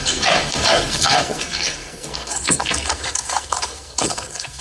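A horse's hooves clopping on the road as a horse-drawn carriage draws up, with sharp irregular knocks in the first two seconds; then scattered clicks, creaks and small knocks from the carriage's woodwork and fittings.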